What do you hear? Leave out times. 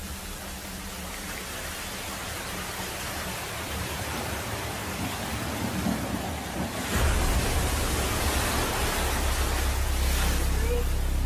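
Storm at sea in a film soundtrack: a steady rushing of wind, rain and surf over a deep rumble.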